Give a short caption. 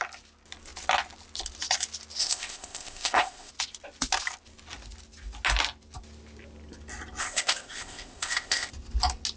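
A metal pick scraping and prying dried, caked mud off a rusted submachine gun, with crumbs of dirt falling onto the work surface.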